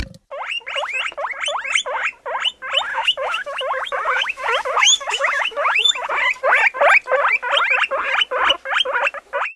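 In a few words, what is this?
guinea pig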